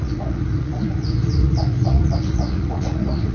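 The end of a rooster's crow, then faint, quick chirping and short clucks from chickens.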